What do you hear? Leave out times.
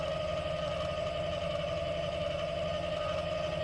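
Ram 2500 Cummins diesel pickup idling with a steady low rumble.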